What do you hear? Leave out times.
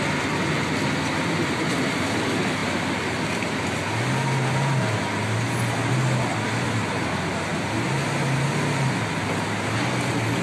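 Lamborghini Aventador's V12 idling.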